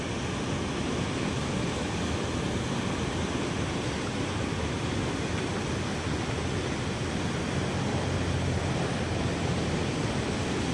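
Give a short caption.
Steady rushing noise of wind and ocean surf, unbroken and even throughout.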